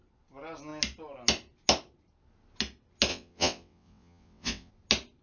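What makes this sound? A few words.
hammer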